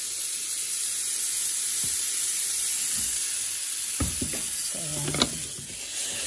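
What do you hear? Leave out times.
Waffle batter sizzling on the hot plates of an electric heart-waffle iron, a steady hiss.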